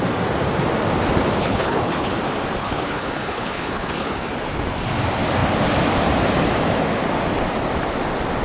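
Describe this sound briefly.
Waves breaking and washing up a sandy beach.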